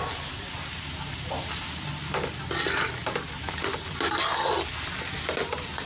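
Fried rice with diced vegetables sizzling in a stainless steel wok. From about two and a half seconds in, a metal spatula scrapes and clacks against the wok as the rice is stirred and tossed.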